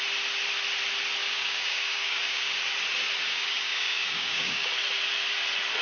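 Steady rushing hiss of cockpit noise in a Gulfstream G-IV jet in flight, with a steady low hum that drops out about five and a half seconds in.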